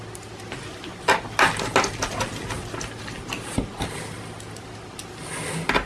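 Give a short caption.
Small clicks and taps of a hand screwdriver and small screws against the bottom cover of a Dell Latitude E6320 laptop as the cover screws are put back in.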